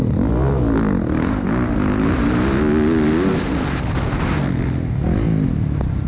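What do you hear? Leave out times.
Motocross motorcycle engine at race speed, heard from the rider's helmet, its pitch repeatedly climbing and dropping as the throttle is opened and closed through the gears and turns.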